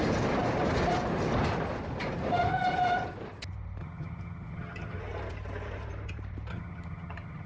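Large overhead garage door opening, rattling along its track with a short squeal near the end. It stops suddenly about three seconds in, leaving a steady low hum.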